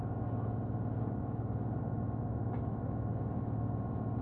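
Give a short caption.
Inside a Tobu Urban Park Line commuter train standing at the platform before departure: the car's onboard equipment gives a steady hum and whine.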